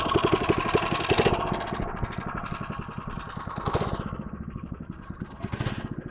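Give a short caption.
Small 79cc single-cylinder mini bike engine running.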